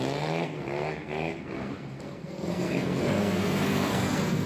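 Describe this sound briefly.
Dirt bike and quad bike engines revving as the machines ride past, several engines overlapping, their pitch climbing and falling again and again as the riders open and close the throttle during wheelies.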